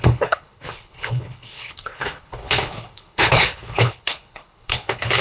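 Paper and craft supplies rustling and knocking as someone rummages through them by hand, searching for a small piece of cardstock. The sounds are irregular and uneven, with the loudest cluster about three seconds in.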